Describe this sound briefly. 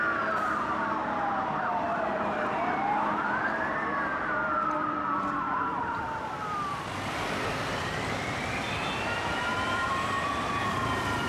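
Emergency-vehicle sirens on the move.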